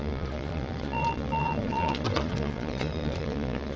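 7-Eleven self-serve coffee machine running as it pours iced coffee, then three short, evenly spaced beeps about a second in, signalling the pour is finished. A few sharp clicks follow.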